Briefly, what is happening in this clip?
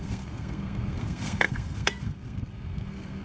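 A steady low engine hum with wind rumble on the microphone, broken by a few short sharp taps.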